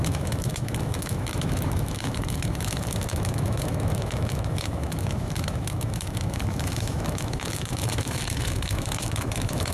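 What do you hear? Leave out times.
Fire crackling in the kiln: many irregular sharp cracks throughout, over a steady low rumble.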